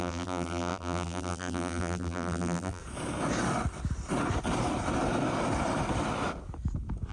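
A snowboard and rider skidding down an icy slope, a loud continuous scraping rush over hard, icy snow that cannot be stopped, easing off about six and a half seconds in.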